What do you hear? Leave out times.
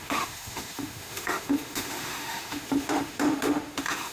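Potatoes, peas and red carrots sizzling in oil in a kadhai, with a steel ladle stirring them.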